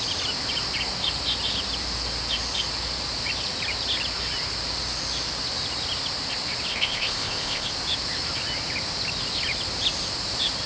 Taomi Ln., Puli Township, Taiwan - Early morning
Early morning, Bird calls
Zoom H2n MS+XY